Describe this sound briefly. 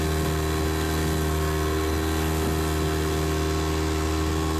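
Outboard motor of a small wooden fishing boat running at a steady cruising speed, one constant drone whose pitch does not change, over the rush and splash of the wake.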